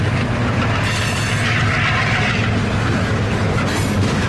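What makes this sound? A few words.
locomotive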